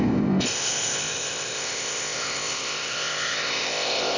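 After a brief low rumble, a power grinder's abrasive wheel runs steadily against steel, throwing sparks.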